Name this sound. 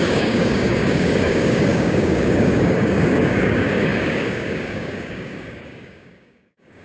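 wind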